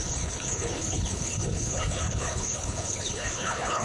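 Insects chirping steadily in a high, evenly pulsing drone, over a low rumble.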